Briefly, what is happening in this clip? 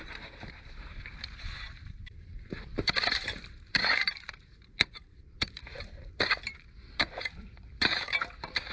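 Metal digging tools striking, chipping and prying at shore rocks, breaking them open to reach rock worms burrowed inside: irregular sharp clinks and knocks, often several in quick succession, with stone scraping and clattering in between.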